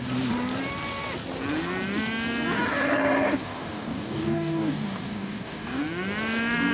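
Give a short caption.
Herd of black-and-white Holstein-Friesian dairy cows mooing, several long calls overlapping, each rising and falling in pitch.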